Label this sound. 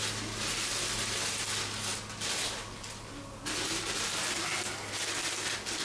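packaging rustle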